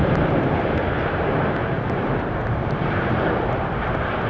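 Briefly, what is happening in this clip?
Airbus A350-941 airliner's Rolls-Royce Trent XWB engines running as it rolls out after landing on a wet runway.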